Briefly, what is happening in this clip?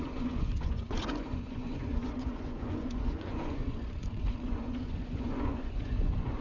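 Mountain bike riding singletrack, heard from a camera on the rider: steady wind and trail rumble with a constant hum, and scattered sharp clicks and rattles from the bike over the rough ground.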